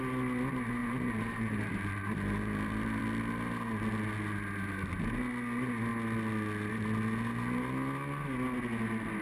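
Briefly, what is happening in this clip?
Onboard sound of a racing pit bike's small single-cylinder engine revving hard, its pitch rising and falling over and over as it accelerates out of corners and backs off into them.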